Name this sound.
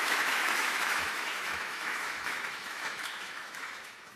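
applause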